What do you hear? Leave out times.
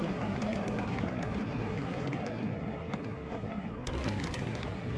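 Fireworks finale barrage: many shells bursting in such quick succession that they run together into one dense, deep, nearly continuous din.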